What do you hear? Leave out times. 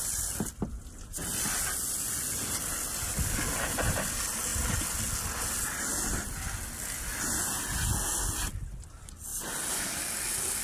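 Water from a hand-held hose spray nozzle hissing and splashing across a Jeep Wrangler's engine bay, rinsing the engine off.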